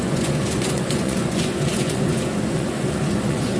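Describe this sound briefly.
Spicy coconut-milk sauce with tofu and fish sizzling in a frying pan on a gas burner.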